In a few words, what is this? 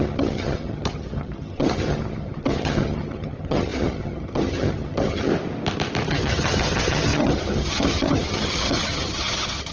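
firework barrage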